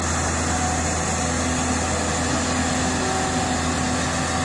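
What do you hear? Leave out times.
Caterpillar E120B excavator's diesel engine running steadily under load as the machine digs earth and rock and swings its bucket to the truck.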